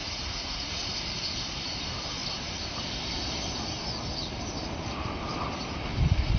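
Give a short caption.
A large flock of common starlings chattering from a reedbed roost: a faint, steady, dense twittering.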